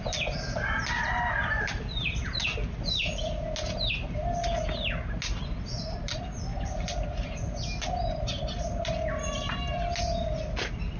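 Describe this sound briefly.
Yard birds and chickens calling and chirping.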